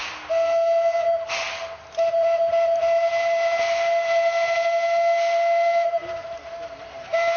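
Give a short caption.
Small steam locomotive blowing its whistle.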